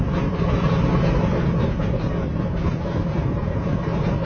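Ship's engines and deck machinery running with a steady low hum and rushing noise, heard from on deck.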